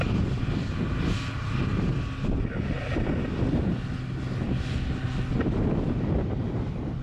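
Diesel engines of a Prentice knuckleboom log loader and a nearby wheeled logging machine running, a steady deep drone that keeps an even level throughout.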